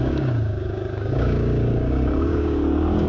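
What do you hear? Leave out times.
Yamaha XT250's air-cooled 250 cc single-cylinder engine running under way, its pitch rising and falling again and again as it accelerates and eases off.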